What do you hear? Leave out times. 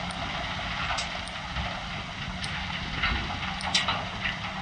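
An International Harvester 1086 tractor's six-cylinder turbo-diesel is running a Vermeer bale processor whose flail chopper shreds a round bale of corn stalks and blows the bedding out, with small clicks of flying stalks throughout.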